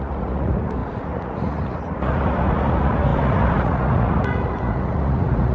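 Steady road traffic noise, a low rumble that grows louder about two seconds in, with a brief pitched tone about four and a half seconds in.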